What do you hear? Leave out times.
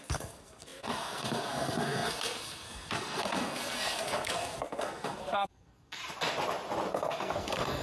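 Skateboard wheels rolling over concrete, broken by sharp clacks and impacts from the board hitting and landing.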